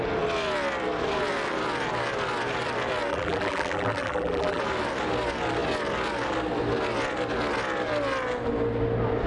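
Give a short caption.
A field of NASCAR Cup stock cars racing past at speed, their V8 engines overlapping without a break, each car's note dropping in pitch as it goes by.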